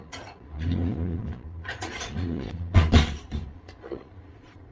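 Clinks and knocks of kitchen cutlery and fittings being handled while a knife is fetched, with the loudest knocks about two and a half seconds in.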